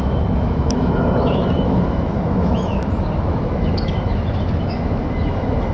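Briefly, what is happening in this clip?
Steady low outdoor rumble with faint, scattered high bird chirps.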